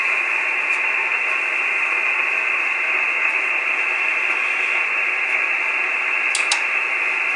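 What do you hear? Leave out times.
Steady receiver hiss from an Icom IC-9700 transceiver tuned to the XW-2A satellite downlink, with no station heard on it. The hiss stops sharply at the top of the radio's narrow voice passband, and a few faint ticks come through it.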